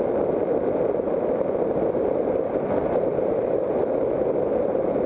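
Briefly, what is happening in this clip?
Steady, even rush of airflow with the drone of the electric motor and propeller of an RC FPV plane in flight, heard through the onboard camera's microphone and strongest in a low-mid band.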